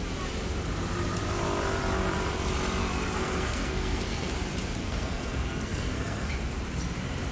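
Street traffic: a car's engine running, over a steady low rumble.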